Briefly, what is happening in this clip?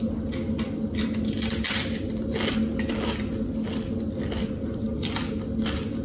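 Crunchy toasted sesame rice cracker (bánh tráng mè) being bitten and chewed close to the mic: a long run of crackly crunches.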